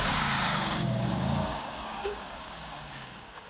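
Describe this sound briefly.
Chrysler 300 SRT-8's Hemi V8 revving during a burnout, its revs rising and falling.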